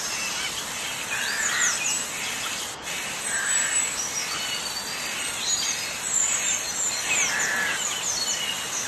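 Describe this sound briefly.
Birds chirping and calling over a steady background hiss.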